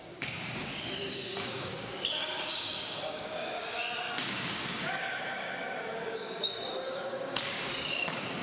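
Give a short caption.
Indoor volleyball rally in a sports hall: the ball is struck sharply several times, sneakers squeak on the court floor, and players shout to each other, all with the hall's echo.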